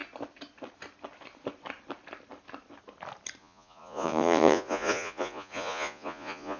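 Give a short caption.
Close-miked chewing of seafood aglio e olio pasta: a steady run of small mouth clicks.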